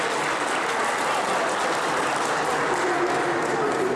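Audience applauding steadily, with voices mixed in.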